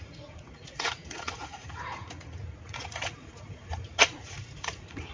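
Scissors snipping through the paper-and-tape wrapping of a small package, with crinkling of the wrapping between a few sharp cuts; the sharpest snip comes about three and a half seconds in.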